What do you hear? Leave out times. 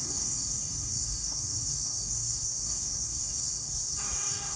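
Steady high-pitched insect drone, with short vehicle-horn toots from nearby traffic.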